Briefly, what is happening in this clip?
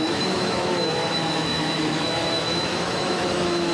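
Eureka bagless upright vacuum cleaner running over carpet: a steady motor whine with a high tone held throughout, its lower hum wavering up and down as it is pushed across the pile.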